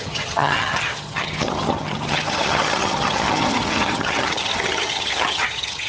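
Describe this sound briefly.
Running water pouring from a tap into a plastic basin while hands slosh and rub freshwater moss in a colander.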